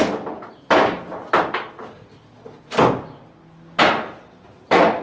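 About nine sharp wooden knocks at uneven intervals, each dying away quickly: loose pieces of pine board striking the plank ceiling.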